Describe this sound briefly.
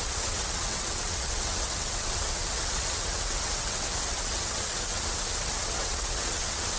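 Steady static hiss, unchanging throughout, heaviest in the high treble with a faint low rumble and a faint steady tone beneath.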